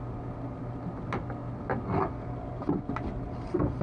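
PVC pipe and 3D-printed plastic pump parts being handled and fitted together: a string of irregular clicks and knocks, the loudest about three and four seconds in, over a steady low hum.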